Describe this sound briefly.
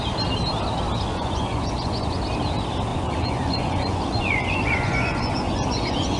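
Mixed wild birdsong: several small birds chirping and singing over a steady rushing background noise.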